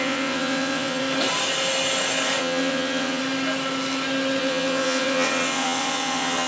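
Gasbarre 30-ton CNC servo-hydraulic powder compaction press running through a pressing cycle: a steady hum and whine from its hydraulic drive, whose tone changes briefly a few times as the press works.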